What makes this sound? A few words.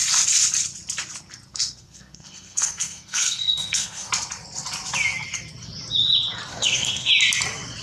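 animal calls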